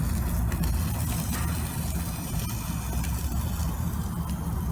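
A whole trout sizzling on a hot grill: a steady hiss with faint crackles over a low rumble.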